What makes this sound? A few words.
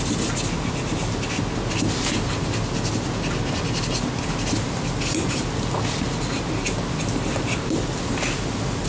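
cotton bud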